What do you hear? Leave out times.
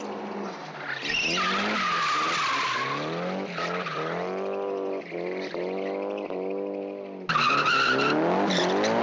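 Drift cars sliding through a tight corner one after another: engines revving up and down in repeated surges while the tyres squeal. The sound jumps abruptly in level several times.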